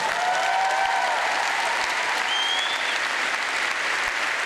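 Audience applauding steadily, with a few brief cheering voices in the first second or so.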